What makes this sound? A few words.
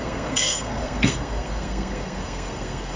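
cutlery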